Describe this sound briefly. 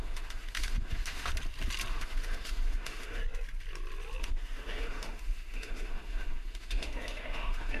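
Dry cane and brush crackling and snapping as a hunter pushes through it on foot.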